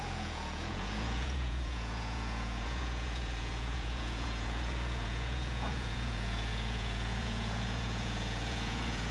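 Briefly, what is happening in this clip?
Kioti CK3510 compact tractor's three-cylinder diesel engine running steadily while its front loader works.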